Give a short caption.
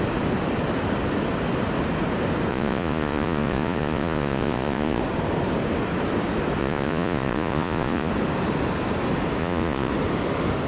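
Water pouring over a low-head dam and churning in whitewater below it: a steady, unbroken rush.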